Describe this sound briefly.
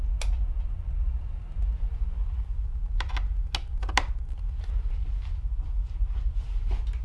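A low steady rumble with irregular sharp clicks and knocks of things being handled at a desk.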